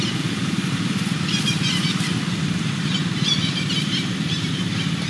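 A steady low hum, like a motor running, with small birds chirping in two short runs of high notes, about one and a half seconds in and again about three and a half seconds in.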